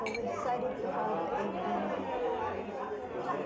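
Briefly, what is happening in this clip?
Murmur of voices in a breakfast room.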